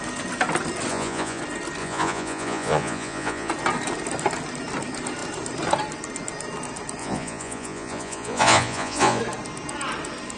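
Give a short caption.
Steel door-frame roll forming machine running, the strip passing through its roller stands with a steady mechanical run and scattered light metallic clicks.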